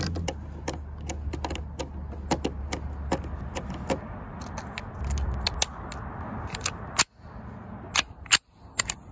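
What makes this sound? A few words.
rifle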